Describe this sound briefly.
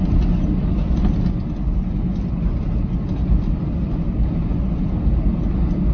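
Steady low rumble inside the cabin of an Airbus A321 taxiing on the ground, its jet engines at taxi idle.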